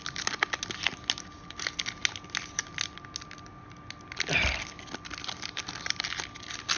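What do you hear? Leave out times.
Foil wrapper of a 1998 Bowman Chrome card pack crinkling and crackling as fingertips pick and tear it open.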